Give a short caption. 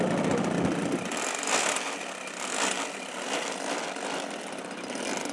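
Model aircraft two-stroke petrol engine, a DLE 35 RA turning a 19x8 propeller, running on the ground. Late on it is revved up and throttled back several times, the pitch rising and falling with each run-up.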